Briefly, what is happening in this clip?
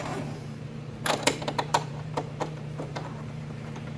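Small metallic clicks and scrapes of M5 screws being fitted and driven into a motorcycle's plastic side panel with a T25 driver.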